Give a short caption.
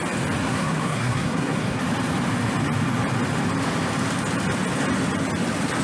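Freight train of hopper wagons rolling past close by: a loud, steady rumble of steel wheels on the rails.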